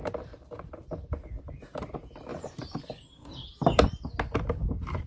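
Hand screwdriver driving a Phillips screw into the plastic handle housing of a pressure washer: a run of small irregular clicks and creaks from the screw and plastic, with a louder knock about four seconds in.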